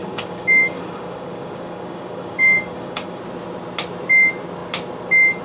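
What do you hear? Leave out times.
Samsung oven's control panel beeping as its buttons are pressed to select air-fry mode and set a 10-minute cooking time: seven short beeps at irregular intervals, one of them higher-pitched. Faint clicks come between the beeps, over a steady low hum.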